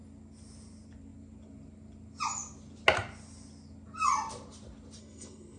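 Basenji puppy whining for food, two short cries that fall in pitch, about two seconds apart. A sharp knock comes between them.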